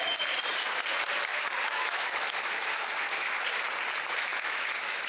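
Audience applause, starting abruptly and holding steady throughout.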